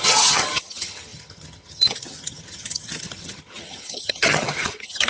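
Clear plastic wrapping crinkling and rustling in short irregular bursts as it is handled around a puppy, the bursts closer together near the end.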